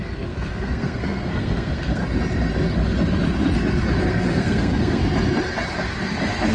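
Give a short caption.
Freight train cars rolling past close by.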